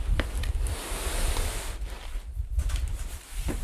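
Large cardboard shipping box holding a heavy subwoofer being tipped over and shifted: cardboard rustling and scraping for the first two seconds or so, then a few light knocks and clicks as the box is set down.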